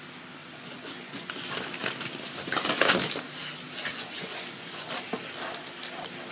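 Hollow plastic ball-pit balls clicking and rustling as a puppy shifts and scrabbles among them, with a busier burst of scuffling about two and a half seconds in.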